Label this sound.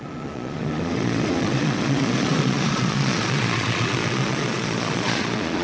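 train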